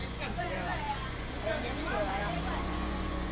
Minyou St., Banqiao Dist., New Taipei City - Walking through the market
Walking through the market
Sony PCM D50+ Soundman OKM II